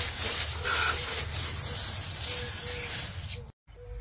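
Water jetting from a garden hose spray nozzle onto an engine bay, a steady hiss that swells and eases as the spray plays over the parts. It stops abruptly about three and a half seconds in.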